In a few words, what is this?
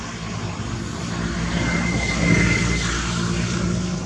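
engine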